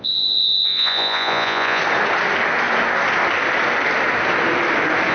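Spectators applauding steadily in a sports hall. It opens with a single high, steady whistle-like tone that lasts about a second.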